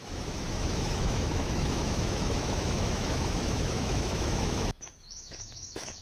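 A steady rushing noise, even across the range, that cuts off abruptly about four and a half seconds in. A bird chirps faintly in the quieter stretch after it.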